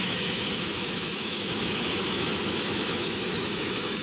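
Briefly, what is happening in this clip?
Bell 412 helicopter's twin PT6T turboshaft engines spooling up on the ground as the rotors wind up to speed.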